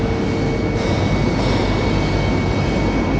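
A steady mechanical drone with a faint, steady high whine running through it.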